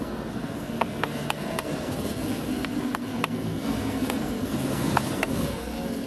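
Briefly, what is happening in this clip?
A heavy knife chopping palmyra palm fruits open on a wooden block, with many sharp, irregular chops and knocks over steady street traffic noise.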